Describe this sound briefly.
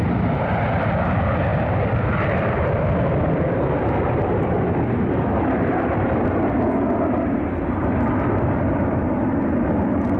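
Ilyushin Il-62 jet airliner's four rear-mounted engines at takeoff power, roaring continuously.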